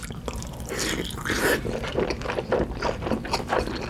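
Close-miked chewing: wet mouth clicks and smacks as a man chews a mouthful and bites into a thick slab of pan-fried Spam, with a longer, louder stretch of noise about a second in.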